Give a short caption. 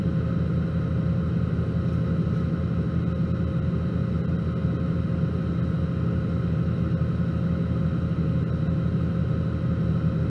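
A heavy-equipment diesel engine running steadily at a constant speed.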